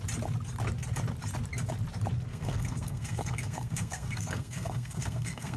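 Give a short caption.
Gelderlander horse's hooves clip-clopping at a steady working pace as it pulls a driving carriage, with many small knocks and rattles over a steady low rumble.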